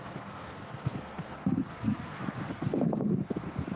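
Wind buffeting the microphone: a steady hiss, then heavier irregular low gusts through the second half.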